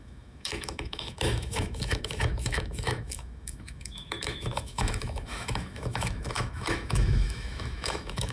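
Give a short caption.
Small clicks, ticks and scrapes of a precision screwdriver turning laptop hinge screws and of hands handling the plastic case, tape and cables.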